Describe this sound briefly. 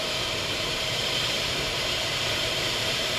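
Steady engine, wind and tyre noise heard inside the cabin of a Saab 9-3 2.0t, its turbocharged four-cylinder running under constant load at high speed.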